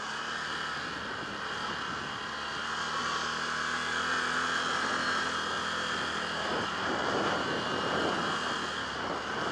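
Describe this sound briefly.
ATV engine running as the quad rides a rough dirt trail, its engine speed rising and falling.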